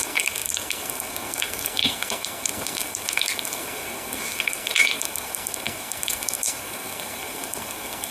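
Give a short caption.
Hands rubbing thick hand lotion together: irregular sticky, wet clicks and squelching crackles, with a few brief lulls.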